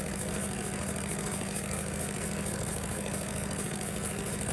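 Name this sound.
stationary engine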